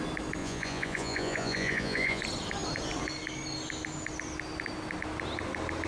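Smartphone on-screen keyboard key-tap clicks, one short tick of the same pitch for each key pressed, in quick uneven runs of about five a second as a text message is typed. Faint birdsong chirps behind.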